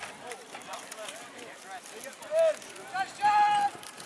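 People shouting during a lacrosse game: scattered calls and cheers, then one long, loud, high-pitched yell near the end.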